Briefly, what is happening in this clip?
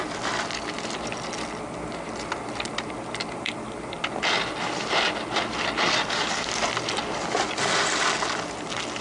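Irregular rustling and scraping at a wire-mesh cage, with scattered sharp clicks and a few short louder scrabbles.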